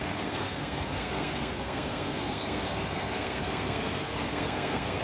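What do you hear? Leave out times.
Automatic cutlery cleaning and drying machine running: a steady, even machine noise from its drying blowers and conveyor, with a low hum underneath.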